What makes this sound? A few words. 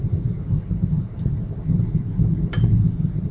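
cooking pot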